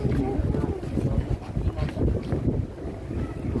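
Wind buffeting a handheld camera's microphone as a low, uneven rumble, with scattered knocks from the camera being handled. Faint voices can be heard behind it.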